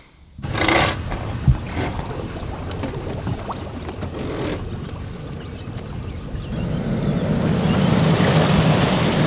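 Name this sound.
engine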